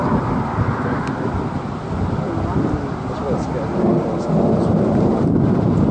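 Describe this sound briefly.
Thunder rumbling.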